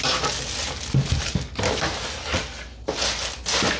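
Plastic packaging bag crinkling and rustling in irregular bursts as a steam iron is handled out of its cardboard box, with a sharp knock a little over a second in.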